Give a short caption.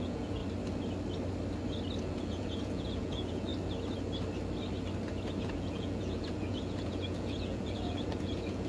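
Black Marans chickens giving many short, high chirps throughout, over a steady low hum.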